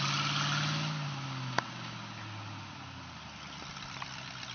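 Off-road Jeep buggy's engine running at low revs, then easing off about a second in, dropping in pitch and growing fainter. A single sharp click comes shortly after.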